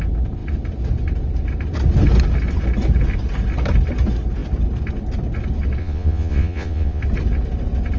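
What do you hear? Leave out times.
Steady low rumble of a vehicle driving slowly, with a faint even engine hum and small knocks and rattles.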